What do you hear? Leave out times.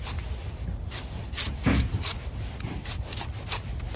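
A kitchen knife scraping and cutting the rough skin off a celeriac root in short, irregular strokes.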